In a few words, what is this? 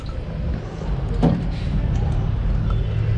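rumble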